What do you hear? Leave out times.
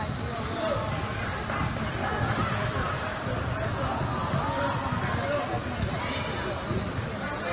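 Basketball game sounds on a hardwood court: a ball bouncing in scattered knocks amid a constant murmur of indistinct voices from players and spectators.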